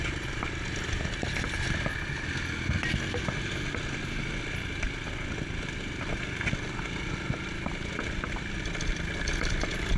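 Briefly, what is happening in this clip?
Dirt bike engine running while riding, heard from a camera mounted on the bike, with many sharp knocks and rattles along the way.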